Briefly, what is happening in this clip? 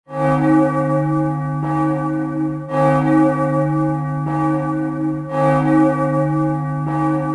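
Church bells tolling.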